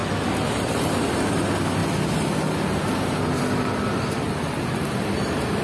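Steady vehicle engine hum, a low drone under an even rushing noise, with no sudden changes.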